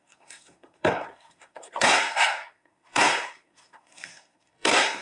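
Snap-fit clips of a Lenovo Ideapad 3 laptop's plastic bottom cover clicking into place as it is pressed down around its edges: about five sharp snaps, two of them close together about two seconds in.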